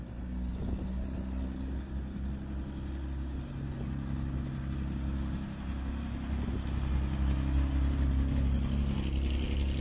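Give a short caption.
Heavy diesel trucks climbing an incline close by, engines working under load with a deep steady rumble.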